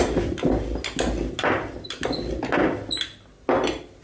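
Wooden rolling pin rolled back and forth over dough on a wooden board, about two strokes a second, stopping shortly before the end.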